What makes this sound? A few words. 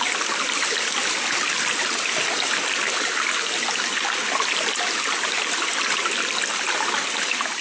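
stream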